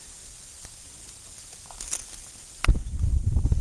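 A quiet steady hiss, then a sharp knock just before the three-second mark followed by loud low rumbling: handling noise on the camera's microphone as the camera is moved.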